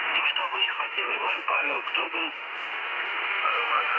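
A radio amateur's voice received in lower sideband on the 40 m band, played through the speaker of a Radtel RT-950 Pro handheld. The voice is thin and band-limited over steady static hiss. With the BFO trimmed, the voice is clearly readable rather than the 'Mickey Mouse' sound of a mistuned sideband signal.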